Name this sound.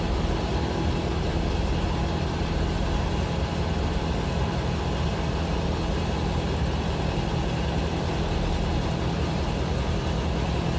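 dump truck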